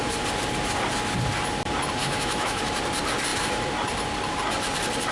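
Knife sawing through a pan-cooked flatbread to split it in two: faint, irregular rasping strokes.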